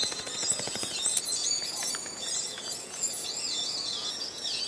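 Birds chirping and singing without a break. In the first second or so comes a quick run of sharp knocks, with a few more later, from a machete chopping into grass roots and soil.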